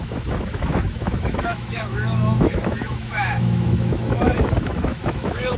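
Motorboat underway: a steady engine hum with wind buffeting the microphone, and a few brief fragments of voice.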